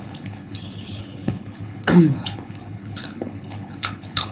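Eating sounds of raw sour mango with chilli paste: scattered crunchy clicks and mouth smacks, with one loud, short vocal sound dropping in pitch about two seconds in.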